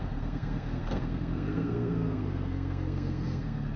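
Honda CBR1000RR's inline-four engine running steadily, with a single click about a second in.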